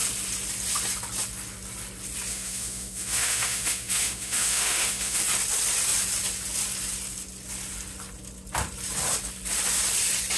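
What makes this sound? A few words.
bubble wrap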